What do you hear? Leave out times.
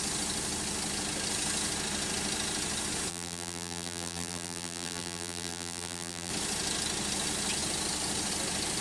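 Diesel engine of a Liebherr R 950 Demolition excavator running steadily.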